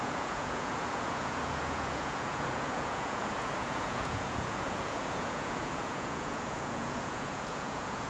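Steady outdoor background noise, an even hiss with no distinct event.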